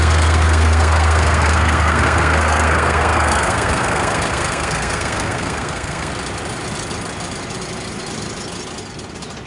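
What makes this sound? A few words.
jet airliner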